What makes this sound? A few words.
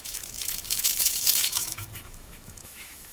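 plastic wrap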